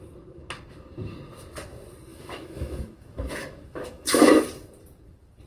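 Mouthwash being swished around the mouth, with a few faint wet clicks, then spat into a bathroom sink in one short splattering burst about four and a half seconds in, the loudest sound.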